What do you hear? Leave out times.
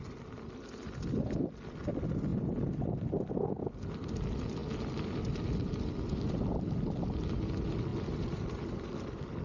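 Wind buffeting the camera microphone from riding an electric unicycle, a loud, steady low rumble with gusty swells.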